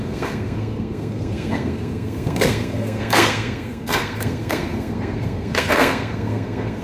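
Steady low hum of a shop with a run of short knocks and clatters, the loudest about three and a half and six seconds in.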